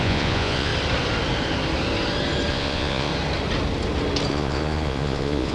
Two large cranes transferring cargo (sand?) from a sea-going vessel onto a river barge. Zoom H2.